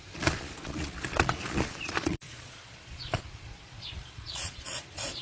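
Rustling and clicking as a corrugated RV sewer hose and its plastic fittings are handled and taken apart, then several short hissing bursts of aerosol cooking spray onto the sewer outlet valve near the end.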